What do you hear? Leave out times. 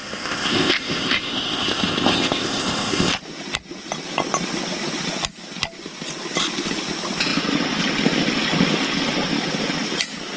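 A hammer knocking a chisel into a block of wood: sharp, irregular strikes, sometimes in quick runs. Running water hisses steadily underneath.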